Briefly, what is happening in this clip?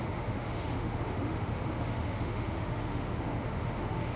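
A steady, even machine-like rumble, unchanging throughout.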